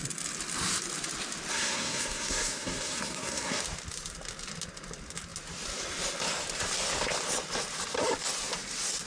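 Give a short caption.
Kindling catching and crackling in the open firebox of a small camp wood stove.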